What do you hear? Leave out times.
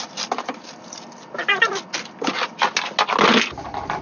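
Clear plastic bags crinkling and rustling as packaged smoke detector parts are handled, with scattered clicks of the parts knocking together.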